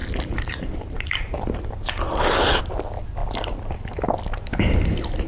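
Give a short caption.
Close-miked, wet mouth sounds of a person chewing and biting into mutton curry and rice eaten by hand: quick smacking clicks throughout, with a few longer, louder wet sounds.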